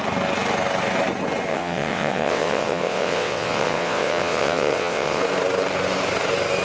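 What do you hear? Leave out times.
AgustaWestland AW189 twin-turbine helicopter running on the ground with its rotors turning, a steady loud mix of turbine engine and rotor blade noise.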